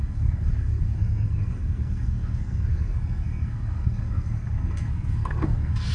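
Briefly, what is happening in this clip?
Off-road vehicle engine running steadily with a low drone.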